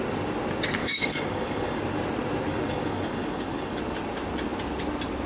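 Metal spoon mixing cooked rice in a stainless steel bowl: one sharp, ringing metallic clink about a second in, then a run of light ticks and scrapes as the rice is stirred.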